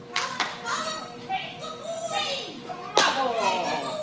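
Indistinct voices talking, with sharp knocks about a third of a second in, just after half a second, and a little after three seconds.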